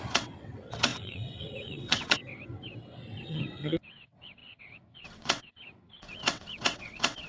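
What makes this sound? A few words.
chick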